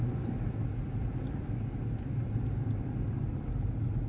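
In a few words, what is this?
vehicle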